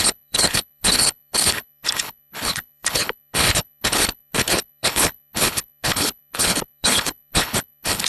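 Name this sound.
rotary tool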